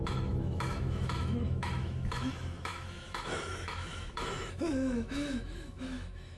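Film soundtrack: sharp, even ticks about twice a second over a low drone that fades out partway through. A short wavering moan sounds about five seconds in.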